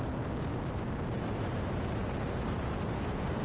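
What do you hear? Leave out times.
Single-engine propeller plane's engine and propeller running, heard with heavy wind rush on a camera mounted on the engine cowling. The roar is loud and steady throughout the aerobatic manoeuvres, with a strong low hum underneath.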